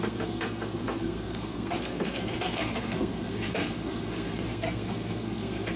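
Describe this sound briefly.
Irregular light knocks and taps of a baguette, held crosswise in a small dog's mouth, bumping against a wooden kitchen shelf.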